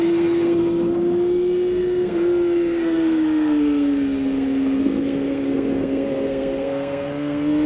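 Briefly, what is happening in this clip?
2012 BMW S1000RR's inline-four engine at high revs on track.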